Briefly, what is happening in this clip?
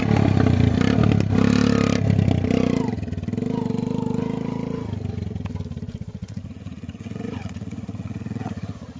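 Small motorcycle engine revving up and down as the bike is spun in tight circles on loose sandy dirt.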